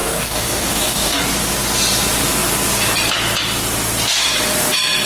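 Electric tube-bending machine running with a steady hum as it bends a steel handlebar tube around its die, with several sharp metallic clanks; the hum stops about three and a half seconds in.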